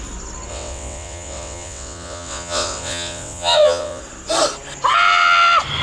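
A woman screaming: a falling shriek about three and a half seconds in, a short cry, then a long, high, held scream and a lower cry near the end.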